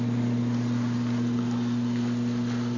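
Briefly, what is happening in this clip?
Marx 333 toy steam locomotive and passenger cars running on O-gauge tinplate track: a steady electric hum with scattered clicks of wheels over rail joints and switches.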